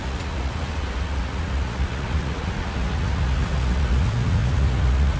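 Steady heavy rain with a low rumble of thunder underneath that swells and rolls for a few seconds past the middle.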